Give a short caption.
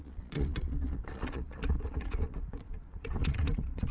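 Chain-link fence and its metal gate rattling and clinking as a person climbs over it, in irregular bursts of rattles and knocks over a low rumble.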